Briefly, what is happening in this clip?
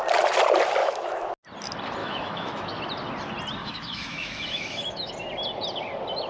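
Outdoor ambience: a steady background rush with many small birds chirping, and a few sharp knocks.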